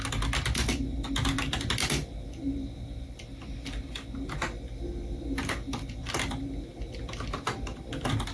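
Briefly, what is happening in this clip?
Typing on a computer keyboard: irregular runs of key clicks with short pauses between them.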